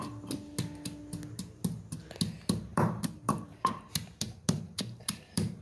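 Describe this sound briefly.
Wooden pestle pounding ginger, garlic and green chillies in a small black stone mortar (kundi).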